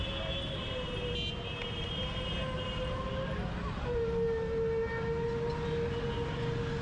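Road traffic rumbling, with long, steady vehicle horn blasts over it: one through the first few seconds, a second, louder one from about halfway, and a short one near the end.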